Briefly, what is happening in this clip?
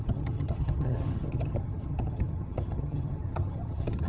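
Typing on a computer keyboard.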